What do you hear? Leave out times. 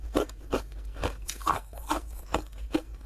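Ice being bitten and chewed close to the microphone: a rapid run of sharp, crisp crunches and cracks.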